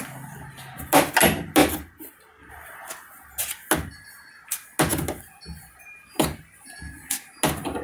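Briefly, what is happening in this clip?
Irregular sharp metal clanks and clicks from a valve spring and its collars being handled and clamped in a bench vise on a steel bench top.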